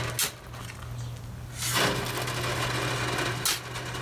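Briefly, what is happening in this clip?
Steel shovel working hard-packed, rocky soil.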